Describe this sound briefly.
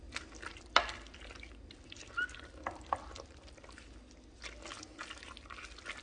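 Wooden spoon stirring a thick, creamy casserole of shredded chicken and corn tortilla pieces in a slow cooker crock: soft, quiet sticky mixing sounds broken by a few sharper knocks.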